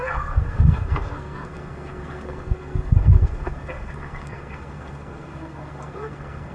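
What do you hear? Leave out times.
Backyard chickens.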